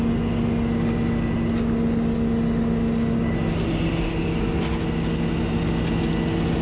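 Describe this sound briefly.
Rollback tow truck's diesel engine running steadily close by.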